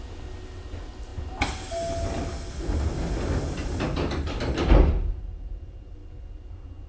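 Nose Electric Railway 5100-series train's sliding passenger doors closing: a sudden rush of air about one and a half seconds in with a brief tone, a run of knocks as the panels run shut, and a heavy thump near the end before the noise cuts off. A low rumble of the standing train lies underneath.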